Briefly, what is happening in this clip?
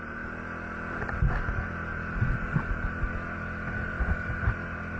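Quad bike (ATV) engine running as it is ridden over a rough, muddy trail. The engine swells and eases off with the throttle, with frequent short knocks and rattles from the bike bouncing over the ground.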